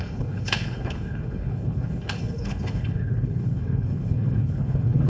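Metal key clicking in a door's cylinder lock as it is turned back into line and pulled out of a lock where the key tends to stick. There are several sharp clicks in the first three seconds or so, over a steady low hum.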